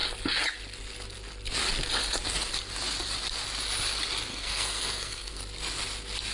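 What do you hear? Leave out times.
Close-miked eating of spicy braised rabbit heads.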